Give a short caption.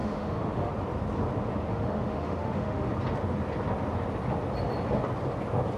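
Escalator running while being ridden up: a steady mechanical rumble and clatter from the moving steps and drive.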